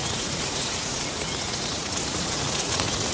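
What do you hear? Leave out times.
Dry leaves rustling with a soft crackle.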